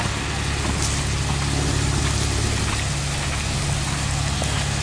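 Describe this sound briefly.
A steady low rumble with no change throughout.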